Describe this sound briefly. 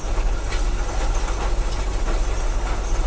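Caterpillar 972 wheel loader's diesel engine running steadily, heard from inside the cab as a low, even drone, with scattered knocks and rattles.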